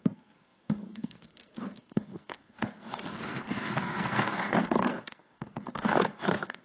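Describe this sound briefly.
Cardboard box being handled and opened: scratching, scraping and tearing of its packing tape and cardboard in irregular bursts.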